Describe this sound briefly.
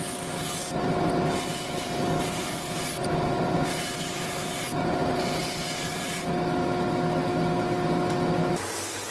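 Band saw cutting a blue-dyed curly maple knife-handle block: the steady tone of the running saw with the rasp of the blade going through the wood.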